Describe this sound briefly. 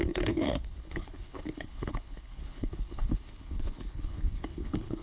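A hiker walking a dirt forest trail: irregular footfalls and knocks of gear, over a steady low rumble of wind and movement on the microphone.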